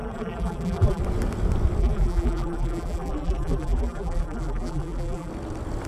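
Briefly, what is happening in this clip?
Wind rushing over the microphone and the tyre and drive hum of a fat-tire e-bike riding on pavement: a steady low rumble that rises and falls with the gusts.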